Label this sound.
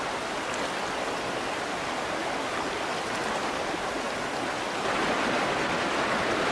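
river rapid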